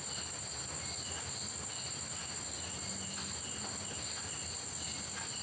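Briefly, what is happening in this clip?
Night chorus of crickets: a continuous high, pulsing trill.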